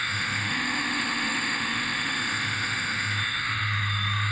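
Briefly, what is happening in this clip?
Quadcopter's electric motors and propellers buzzing steadily in flight, heard up close from a camera mounted on the frame.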